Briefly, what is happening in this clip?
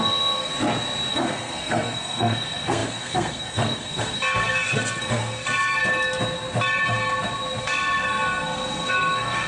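Steam locomotive hissing steam.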